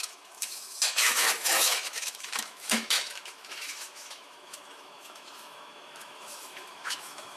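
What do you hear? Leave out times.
A sticky lint roller rolled firmly over a fabric wine bag, in a series of separate strokes with short pauses between them. It is lifting lint off the blank before a heat-press transfer.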